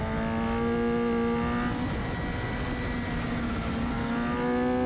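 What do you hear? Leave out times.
BMW S1000RR inline-four sportbike engine under hard acceleration on track, its pitch climbing through the revs several times and falling back under braking and gear changes, with heavy wind noise.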